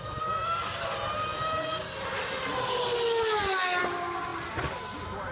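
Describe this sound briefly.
McLaren Honda Formula One car's engine running loud at low speed, its pitch wavering up and down with throttle blips.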